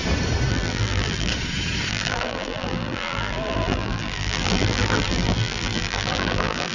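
Mountain bike running fast down a dirt singletrack: wind rushing over the bike-mounted microphone and tyres rolling over the dirt, with knocks and rattles from the bike over bumps, twice standing out about two and four and a half seconds in.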